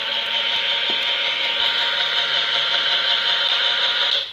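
Homemade turbojet engine built from an HT18 turbocharger, running steadily with a loud hiss and a whine held at one pitch. Two sharp ticks come near the end, then the sound cuts off abruptly.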